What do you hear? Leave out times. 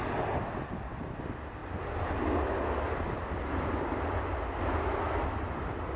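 Boeing 757 jet engines roaring as the airliner rolls out along the runway after landing, with a low wind rumble on the microphone.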